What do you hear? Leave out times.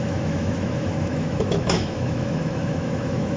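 A pan of rice and fried noodles cooking on the stove with boiling water just added: a steady hiss.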